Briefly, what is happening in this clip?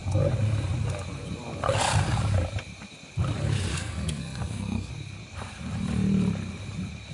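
A pride of lions growling over and over in low rumbles while crowded together feeding and squabbling.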